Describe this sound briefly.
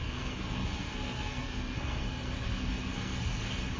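A glass-bottom tour boat running at speed: its engines give a steady drone while wind buffets the microphone in gusts, with the rush of the wake underneath.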